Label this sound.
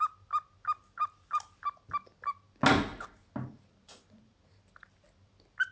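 cockatiel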